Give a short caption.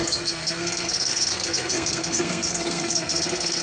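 Electric drill driving a homemade wood lathe, its motor running steadily while a hand-held turning tool scrapes and cuts the spinning wood in repeated passes. The motor's hum dips slightly in pitch now and then, and the cutting noise comes and goes with short pauses.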